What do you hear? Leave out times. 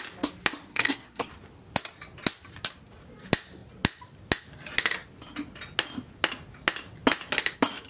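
Hand hammer forging a red-hot steel cleaver blade on a post anvil.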